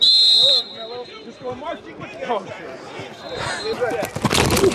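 A sports whistle gives one short, loud blast a quarter-second in, with a fainter short whistle near the middle, over background voices. In the last two seconds a rapid clatter of footsteps and pad contact builds as players run a tackling drill.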